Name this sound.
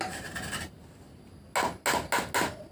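spoon and saucepan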